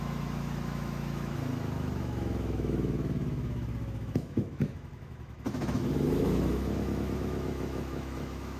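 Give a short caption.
Genmax GM9000iED inverter generator engine running with its speed changing.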